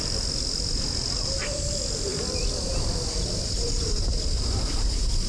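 Insects buzzing in one steady, high-pitched drone that holds at an even level throughout.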